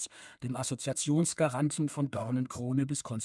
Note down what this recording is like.
Produktion: Deutschlandradio Kultur/Norddeutscher Rundfunk 2009